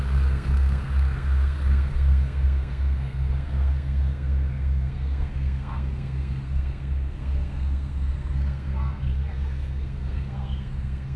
烏石港, Toucheng Township - Marina
In the nearby marina, Traffic Sound, Birdsong, Hot weather